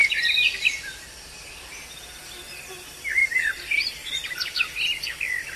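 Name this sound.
birds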